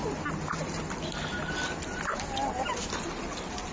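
A flock of chickens, hens and young birds, clucking faintly while feeding, with a few short scattered calls, the sharpest a little after two seconds in.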